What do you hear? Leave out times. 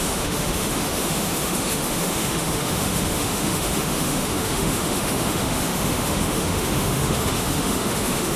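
Heavy rain drumming steadily on a tin roof, with thunder rumbling low underneath.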